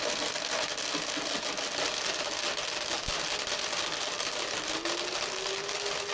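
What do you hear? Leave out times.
Blendtec blender running a preset cycle with Lego bricks in the jar: a dense, rattling clatter of hard plastic pieces being smashed against the jar and blades.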